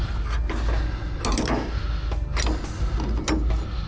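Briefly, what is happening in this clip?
Tongue-and-groove pliers clicking and scraping on a large bus bar nut as it is worked loose, with many irregular metallic clicks and clinks over a steady low hum.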